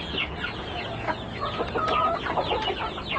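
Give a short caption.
A flock of chickens clucking and calling.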